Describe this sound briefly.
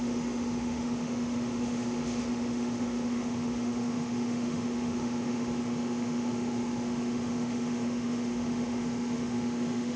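Aquarium pump humming steadily, one strong constant tone over a faint hiss, with three faint clicks spread through it.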